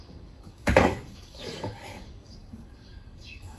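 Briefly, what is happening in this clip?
A few sharp knocks.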